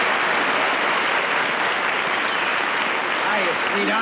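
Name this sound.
audience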